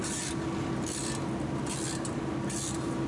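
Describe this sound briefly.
Ratchet wrench being swung back and forth to tighten a bolt.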